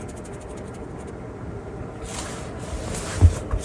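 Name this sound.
cat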